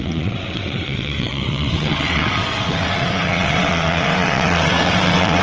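Off-road 4x4's engine working under load in deep snow, a steady drone that grows steadily louder.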